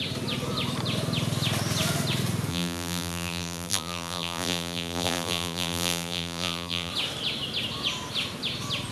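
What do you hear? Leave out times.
A chorus of insects calling.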